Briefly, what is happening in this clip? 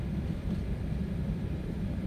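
Airbus A380 cabin noise heard at a window over the wing.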